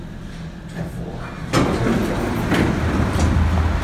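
Otis traction elevator car with a low steady hum, then a sudden clunk about two seconds in as its doors slide open, followed by a steady rush of noise.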